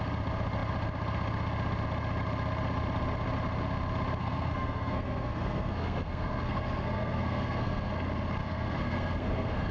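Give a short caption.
Harley-Davidson V-twin motorcycle engine running steadily at cruising speed, with wind and road noise.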